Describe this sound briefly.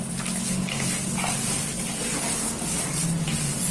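A hand squeezing and working crumbly rice-flour dough in a plastic bowl, giving soft irregular squishing and rustling with a few small clicks, over a faint steady low hum.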